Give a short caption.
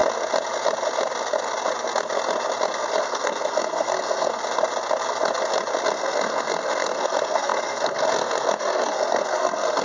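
Craftsman 6-inch metal lathe running steadily, driving a gear cutter through a steel change-gear blank to cut a tooth space.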